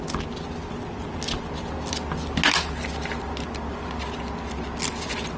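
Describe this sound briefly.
Sharp metal clicks and clinks from small engine parts and tools being handled on the bench during disassembly of a Saito FA-82 model engine. A few isolated clicks.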